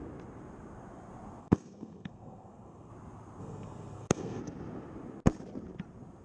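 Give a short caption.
500-gram consumer firework cake with large 2-inch tubes firing shot after shot.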